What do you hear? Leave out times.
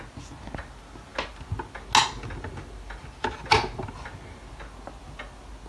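A metal lamp being handled: a run of light clicks and ticks, with a few sharper knocks.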